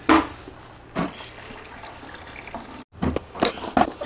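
A fermenter lid being opened and handled. A sharp knock comes just after the start and a smaller one about a second in, with a cluster of clicks and a knock near the end and a faint liquid sound.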